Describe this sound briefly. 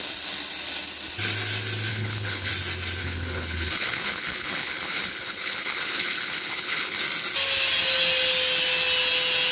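Angle grinder grinding on a cast iron exhaust manifold.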